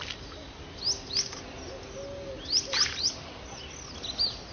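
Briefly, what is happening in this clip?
Birds calling: quick high chirps in short runs of two to five.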